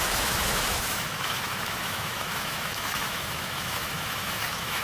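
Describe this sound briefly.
A steady, even outdoor hiss with a low rumble underneath, like rain or wind on the microphone.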